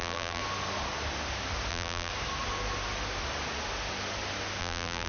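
Steady rushing of falling water from an indoor waterfall, an even hiss at a constant level, with faint distant voices now and then.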